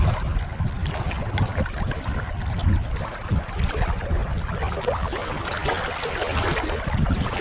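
Small wind-driven waves lapping and splashing over a shallow stony lakeshore, with wind rumbling on the microphone.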